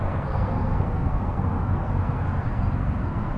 Main Street pedestrian bridge crossing the Wabash River, Bluffton, IN, USA - Main Street pedestrian bridge crossing the Wabash River, Bluffton, IN
Sounds recorded from pedestrian bridge crossing the Wabash River, Bluffton, IN